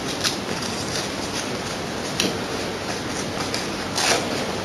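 Low steady background hiss with a few faint, light clicks spread through it.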